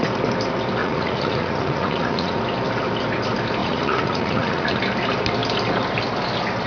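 Water splashing and trickling through a homemade evaporative cooler's rain chamber, with scattered drips, as its pump runs at full power and the cooler fills. A faint steady hum sits underneath.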